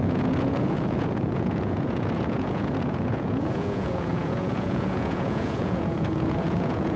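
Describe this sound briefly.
Mini jet boat's engine running under way, a loud steady drone mixed with rushing water and wind on the microphone.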